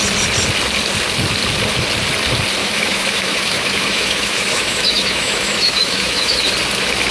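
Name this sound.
water splashing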